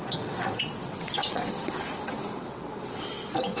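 A few light clinks and taps in the first two seconds, over a steady background hiss.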